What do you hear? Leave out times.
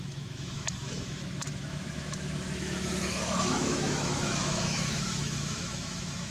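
Road traffic: a steady low engine hum with three vehicles passing, swelling and fading.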